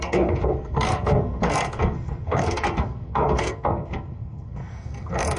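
Ratcheting wrench clicking in short runs as a bolt on the truck's fender bracket is tightened; the clicks thin out over the last couple of seconds.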